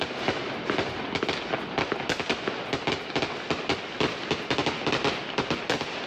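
Many fireworks going off at once: a dense, unbroken crackle of bangs and pops, several every second.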